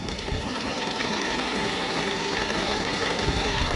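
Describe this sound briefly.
Mechanical sewing machine running steadily at speed, stitching one side of a four-step buttonhole with the dial on step 3.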